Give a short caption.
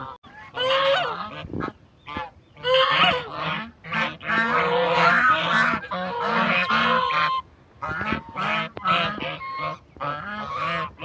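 A flock of white domestic geese honking, many calls overlapping one another.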